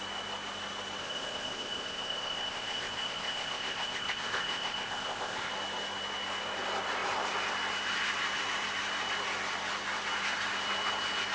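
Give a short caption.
High-velocity pet force dryer running steadily: a constant high motor whine over a rush of blown air. The air noise swells and fades as the nozzle is moved over the coat.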